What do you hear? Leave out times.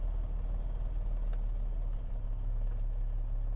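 Peterbilt 379 semi truck's diesel engine heard from inside the cab, running steadily as the truck crawls through a fuel stop lot.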